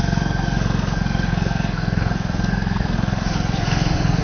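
Small motorcycle engine running steadily at low road speed, heard from on board, with a fast, even pulsing of its exhaust.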